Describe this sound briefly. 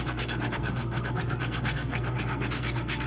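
A coin scratching the coating off a scratch-off lottery ticket: quick, repeated scraping strokes.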